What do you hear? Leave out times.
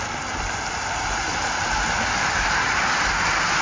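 Rain on a wet road, with a hiss of bicycle tyres that swells as a large group of racing cyclists rides past on the wet tarmac.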